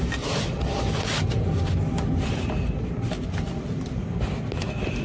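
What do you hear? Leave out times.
Handling noise: rustling and scattered sharp clicks as a hand works right against the phone, over a steady low rumble.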